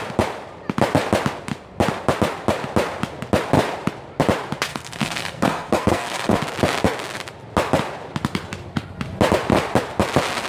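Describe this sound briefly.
Aerial fireworks launching and bursting in quick succession.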